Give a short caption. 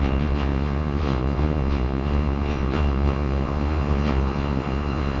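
Sightseeing train running on its track, heard from on board: a steady low rumble of wheels and carriage with faint clicks from the rails and a thin steady high whine.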